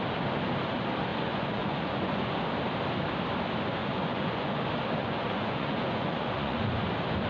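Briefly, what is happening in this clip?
Heavy rain falling on wet pavement and plants, a steady loud hiss.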